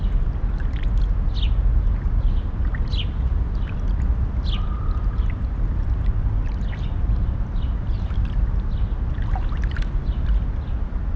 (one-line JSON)
{"title": "Little Paradise on Kastrychnitskaya, Minsk, Belarus - Midsummer paradise in the centre of Minsk", "date": "2016-08-06 15:04:00", "description": "If you are walking on Kastrychnickaya street and are tired of the noise of local cafes, people and urban surroundings, if you want to retire and stay in silence → just go to the iron door near the building #23a, there is a small garden with a fountain, lazy cats, ducks and other resting birds. Enjoy this peace and quiet!", "latitude": "53.89", "longitude": "27.57", "altitude": "200", "timezone": "Europe/Minsk"}